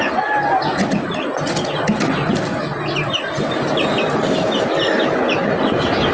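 Birds chirping in short repeated notes, with a long falling call near the start. A few sharp clicks and knocks sound about a second and a half to two seconds in and once near the end, as hands work a wooden nest box and its metal turn-button latch.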